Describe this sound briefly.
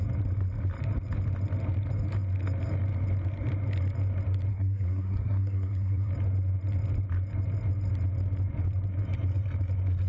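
Low, steady, loud rumble picked up by a seat-post-mounted GoPro Hero 2 as the bicycle rides along wet city streets: road vibration and wind on the camera.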